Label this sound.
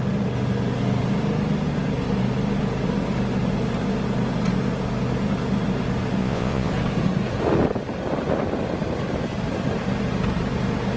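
lawn tractor engine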